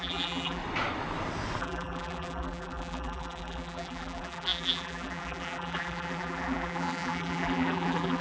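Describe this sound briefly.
Street traffic noise.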